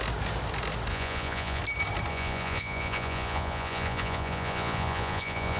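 Bicycle bell rung with four single dings in two pairs, each pair about a second apart. A steady low background noise runs underneath.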